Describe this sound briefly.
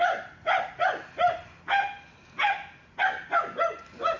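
A dog barking during play.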